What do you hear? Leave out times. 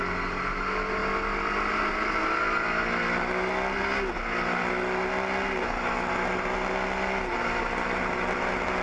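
Stock-exhausted Triumph Daytona 675 inline three-cylinder engine heard from onboard at track speed.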